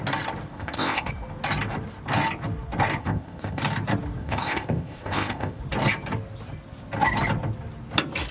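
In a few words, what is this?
ratchet wrench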